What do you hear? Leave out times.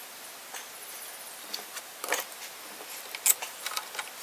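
Light, scattered clicks and taps of a small bar clamp and oak chair pieces being handled as an epoxied split is clamped up, with a few sharper clicks among them.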